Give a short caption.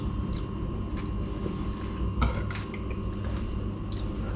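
Toasted tortilla of a chicken taco crackling and crunching in small scattered clicks as hands pull it apart, over a steady low hum.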